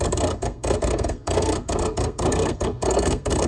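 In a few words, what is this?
espresso machine pump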